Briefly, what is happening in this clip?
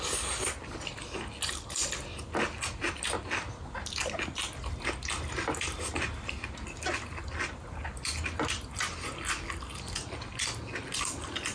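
Close-up eating sounds: chewing and biting of rice and pork taken by hand, with many short wet clicks and smacks over a low steady hum.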